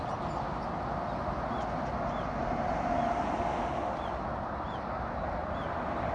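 Steady rush of expressway traffic, the tyres and engines of trucks and cars blending into one continuous noise. Over it a bird gives a short, faint chirp every half-second to second.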